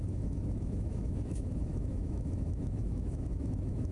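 Steady low rumble of aircraft engines at takeoff power, even throughout with no rise or fall.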